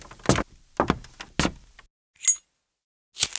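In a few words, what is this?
knocks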